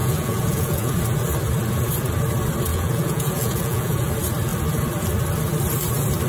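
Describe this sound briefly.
Portable gas stove burner running under chicken wings on a wire grill: a steady low rumble, with a few faint crackles of fat.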